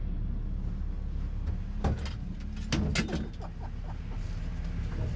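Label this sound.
tow truck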